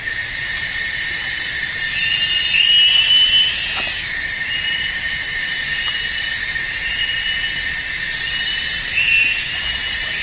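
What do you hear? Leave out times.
Forest insect chorus: a steady high-pitched buzzing.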